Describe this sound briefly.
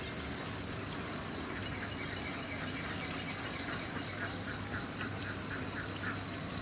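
Dense, steady chorus of insects trilling in a high, fast pulse, with a few short falling bird calls.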